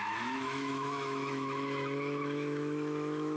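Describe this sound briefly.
Competition car engines at high revs.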